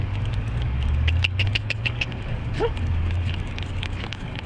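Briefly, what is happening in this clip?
Footsteps of a smooth collie service dog and its handler walking on pavement, with light clicks as the dog moves in its harness.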